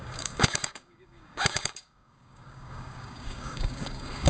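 Airsoft guns firing: two quick bursts of a few sharp cracking shots about a second apart, then a single shot near the end.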